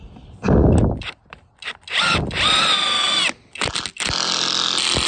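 Cordless impact running the top nut down onto a car strut's shaft, drawing the coil spring back into its top mount, in two runs of whirring, the second shorter. Each run slows as it ends. A loud low thump comes about half a second in.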